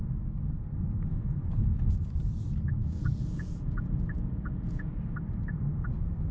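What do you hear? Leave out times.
Inside the cabin of a Kia K8 with the 2.5-litre four-cylinder.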